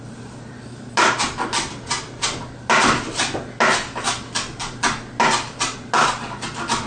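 A knife chopping fresh cilantro on a cutting board: rapid blade knocks against the board, about four or five a second, starting about a second in and coming in short runs with brief pauses.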